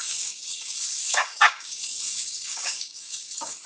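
Onion-tomato masala sizzling in oil in a pan as a spatula stirs it, with a few quick scraping strokes of the spatula against the pan.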